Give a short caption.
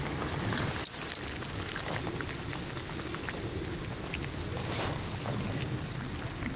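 Broth simmering in a cooking pot with tofu and vegetables, a steady bubbling with many small pops and crackles.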